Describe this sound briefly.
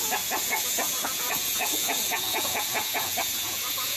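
A flock of hens clucking as they forage.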